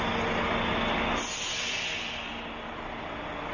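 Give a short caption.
Volvo FH12 truck's D12 diesel engine idling steadily.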